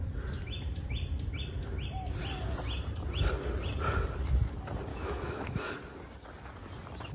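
A bird calling a run of about nine short, high, falling notes, two or three a second, over a low rumbling background noise.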